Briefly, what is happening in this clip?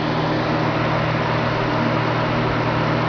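Aquarium filter running: a steady electric hum over an even hiss of moving water.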